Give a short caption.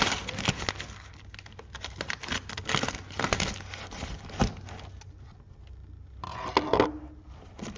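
Cardboard box wrapped in clear plastic and packing tape being torn open by hand: irregular tearing, crinkling and scraping of tape, plastic wrap and cardboard, coming in fits and starts with short pauses.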